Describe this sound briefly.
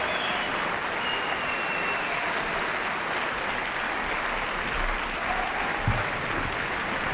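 A concert-hall audience applauding steadily, dense clapping throughout.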